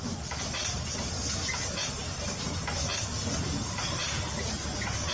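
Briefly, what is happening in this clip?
A potter's wheel running with a steady low hum while wet clay is worked on it.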